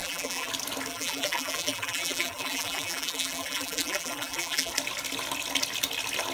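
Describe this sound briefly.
Water running steadily from a tap into a foamy bathtub, an even rushing hiss that doesn't change.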